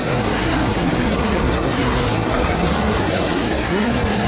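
Steady ambient hum of a large crowd in a wide open courtyard, with faint scattered voices. This is the pause between two phrases of the call to prayer.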